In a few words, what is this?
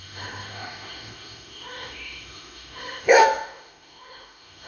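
dog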